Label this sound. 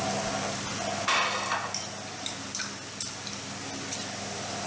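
tableware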